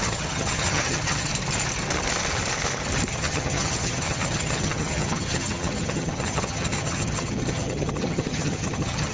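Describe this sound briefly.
Wire shopping cart pushed fast over asphalt, its wheels and metal basket rattling in a continuous loud clatter.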